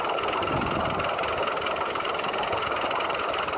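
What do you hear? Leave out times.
7¼-inch gauge live steam 0-4-0 dock tank locomotive, a Southampton Docks shunter, running along the track under steam, heard close up from just behind its cab.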